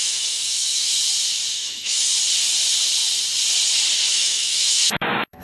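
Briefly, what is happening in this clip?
Sleestaks hissing: two long, loud hisses.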